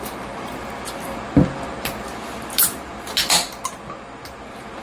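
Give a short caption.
Handling and eating noises at a table.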